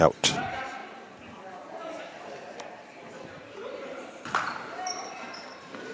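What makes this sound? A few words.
basketball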